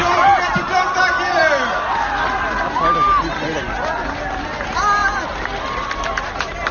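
Large crowd of runners and spectators cheering and shouting as a mass run sets off, many voices calling out over each other over a steady crowd din.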